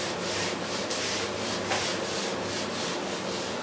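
Whiteboard eraser rubbing across a whiteboard in quick back-and-forth strokes, several a second, wiping off marker writing.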